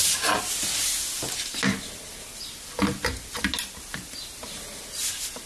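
Handling noises of an espresso portafilter: a few sharp clicks and knocks with light rubbing as it is picked up and fitted into the grinder's portafilter holder.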